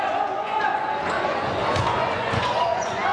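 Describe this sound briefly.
A basketball being dribbled on a hardwood gym floor.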